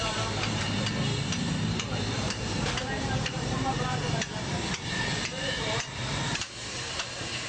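Hammer striking metal, repeated blows about twice a second, over a low steady hum that weakens about halfway through.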